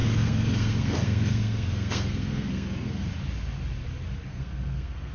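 Low, steady engine-like rumble that starts suddenly just before and slowly fades, with a couple of light clicks about one and two seconds in.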